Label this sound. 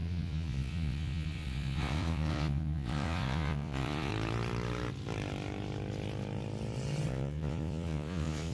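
ATV engine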